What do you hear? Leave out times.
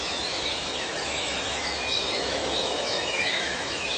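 Tropical nature ambience: a steady background hiss with many short bird calls and chirps scattered all through.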